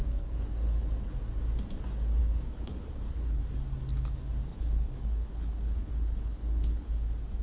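A handful of sparse computer mouse clicks, about five spread over several seconds, over a steady low hum.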